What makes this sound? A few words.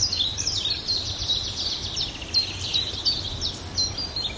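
kayak paddle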